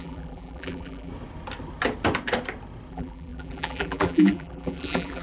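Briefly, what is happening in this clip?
Computer keyboard keys and mouse buttons clicking in irregular clusters.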